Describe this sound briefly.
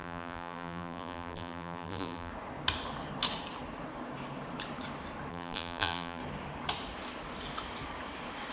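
Close-up eating sounds of a person eating Thai beef noodle soup: wet chewing and squishing of noodles and beef, with a few sharp clicks of the spoon and chopsticks.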